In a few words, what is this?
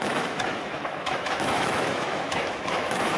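fireworks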